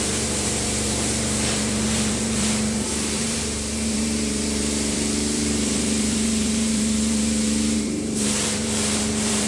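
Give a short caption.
Tammermatic T700 Lux touchless car wash running its high-pressure program: a steady pump hum under the hiss of water jets spraying the car.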